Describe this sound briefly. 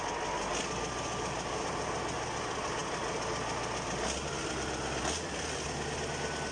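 Caterpillar 3408 V8 diesel engine running.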